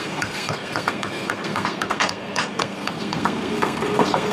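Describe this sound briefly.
Woodcarving chisels being struck with mallets as they cut into a carved wooden panel.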